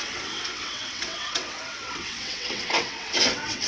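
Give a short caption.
Hot oil sizzling faintly in a wok as potato fries deep-fry, a steady hiss.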